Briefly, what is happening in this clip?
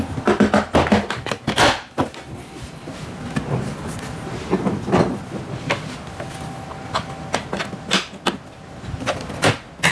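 Irregular metallic clicks and knocks from handling a rack flight case with aluminium edging and metal latches, the hardware clattering as the case is turned and its latches are fingered.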